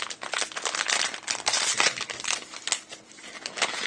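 Foil blind bag being torn open and crinkled by hand: a dense, continuous run of crackles and rustles.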